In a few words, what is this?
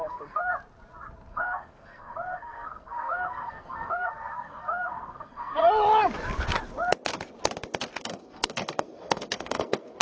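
goose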